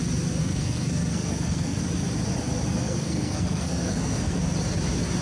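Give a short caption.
Steady outdoor background: a thin, continuous high insect drone over a low, even rumble.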